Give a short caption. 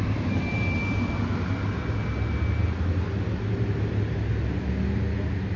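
Street traffic: cars driving past and engines running, a steady low rumble under a continuous road-noise hiss.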